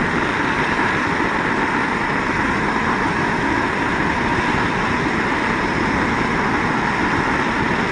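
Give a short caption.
Portable electric tyre inflator running steadily as it pumps up a flat tubeless car tyre, the pressure climbing toward the 32 PSI at which it is set to shut itself off.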